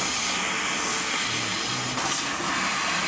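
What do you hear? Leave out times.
Laser cutting machine cutting sheet metal.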